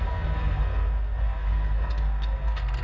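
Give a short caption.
Turbocharged Vauxhall Astra GSi race car heard from inside the cabin at speed: the engine runs under heavy low drone and road rumble, its note moving up and down with the throttle.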